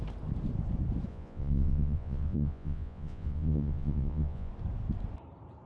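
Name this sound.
wind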